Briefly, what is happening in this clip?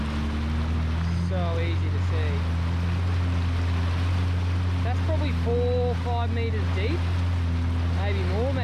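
Jet ski engine running steadily at a slow cruise, its low hum shifting slightly in pitch now and then with the throttle, over the hiss of water along the hull.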